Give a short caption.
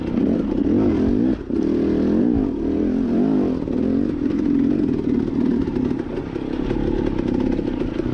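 Off-road dirt bike engine running loud, its revs rising and falling with constant throttle changes and brief drops off the gas, with some clatter from the bike over rough rock.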